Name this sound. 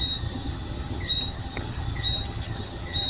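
chirp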